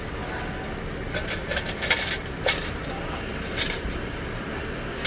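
Steady low rumble of an idling car heard from inside the cabin, with a few scattered light clicks and rustles.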